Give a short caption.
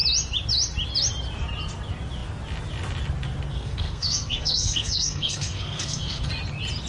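Cinereous tit (glatik batu) singing: repeated phrases of quick, high, downward-slurred whistled notes, four to six to a phrase, with short pauses between phrases, over a low steady hum.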